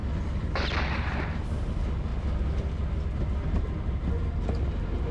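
Fishing boat's engine running with a steady low rumble. A short burst of hissing noise comes about a second in.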